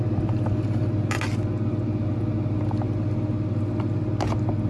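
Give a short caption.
Metal tongs clicking and scraping against a metal pan and black plastic takeout containers as pasta is served, a scattering of sharp clinks over a steady low hum.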